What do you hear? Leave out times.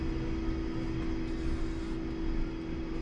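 Inside the cab of an IMC Hess Lightram 19 DC electric trolleybus on the move: a steady electric hum from the drive over a constant road and tyre rumble.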